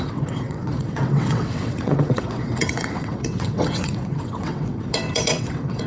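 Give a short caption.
A person chewing a forkful of creamy chicken and noodles, with soft mouth sounds.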